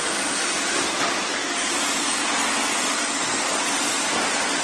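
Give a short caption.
Several robot vacuums running at once while sweeping confetti off a tile floor: a steady whir of motors and brushes, with a few light knocks.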